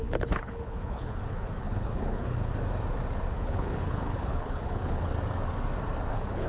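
Steady road noise on a motorcycle ride through traffic: the bike's engine and the surrounding vehicles.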